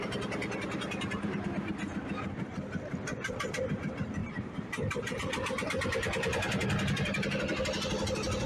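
A river boat's engine running steadily while the boat is under way, with a fast, even beat.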